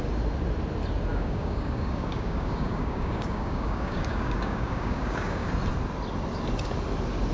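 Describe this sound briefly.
Steady city street traffic with cars passing, heard from a moving bicycle, with a low wind rumble on the microphone.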